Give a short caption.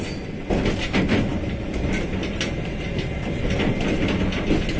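Train running along the track: a steady rumble with many irregular clacks from the wheels over the rails and turnouts.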